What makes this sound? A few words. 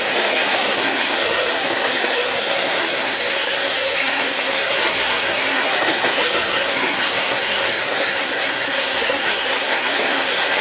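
freight train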